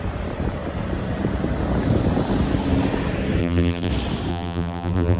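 Wind buffeting the microphone in a steady low rumble, with a rushing hiss that swells and fades about halfway through.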